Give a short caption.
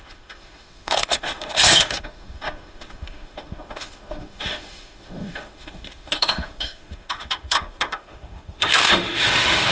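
Metal clinks and knocks of wrenches working on the suspension bolts of a car's lower control arm.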